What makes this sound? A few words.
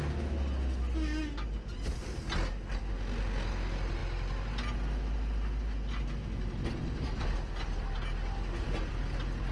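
tractor engine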